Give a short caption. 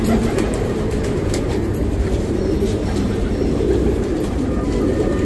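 Black menadaag domestic pigeons cooing, many birds overlapping in a steady low cooing chorus.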